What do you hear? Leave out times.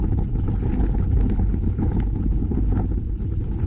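Steady low rumble of wind buffeting the microphone and tyres rolling over the trail, picked up by a camera riding on a moving bicycle.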